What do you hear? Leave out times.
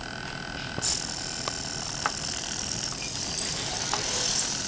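Hobby servomotors of a homemade robot arm whirring through their gears in short spells as the joints move, with quick rising whines and a few sharp clicks.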